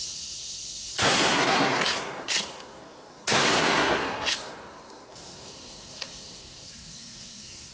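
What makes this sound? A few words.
shotgun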